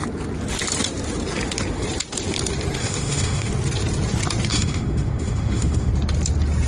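Dry weed stalks and a plastic lure package crackling and rustling in short scattered bursts as a hand pushes the pack into a drainage pipe, over a low steady rumble.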